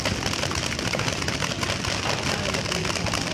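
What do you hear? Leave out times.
Many paintball markers firing at once, a dense, unbroken crackle of shots.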